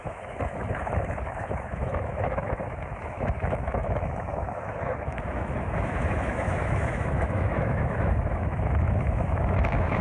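Ocean surf breaking and washing, with wind buffeting the phone's microphone; the low rumble swells louder about nine seconds in.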